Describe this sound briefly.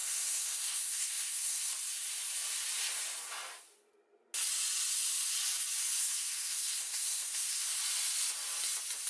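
Plasma cutter cutting the sheet-steel body panel of a 1964 Toyota Land Cruiser FJ40, a loud, steady hiss of the air-plasma jet.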